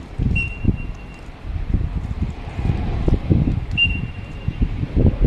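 Wind buffeting the microphone in uneven low gusts, with two short, steady whistle blasts about three seconds apart, typical of a coach's whistle signalling a training drill.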